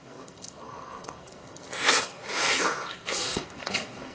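A person chewing and gnawing meat off a pork bone from gamjatang, with wet mouth sounds close to the microphone. It is nearly quiet for about two seconds, then comes a run of short, noisy chewing sounds.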